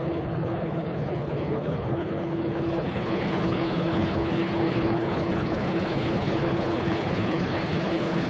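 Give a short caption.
Boeing 787-10's Rolls-Royce Trent 1000 TEN turbofans running at low power as the airliner taxis, a continuous jet rumble with a steady low hum.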